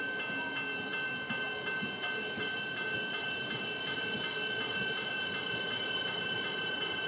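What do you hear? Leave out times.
Level crossing bells ringing steadily with a rapid repeated ding while the boom gates are down.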